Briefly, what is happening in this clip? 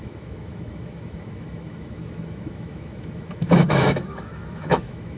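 Mercedes-Benz W115 diesel on a cold start.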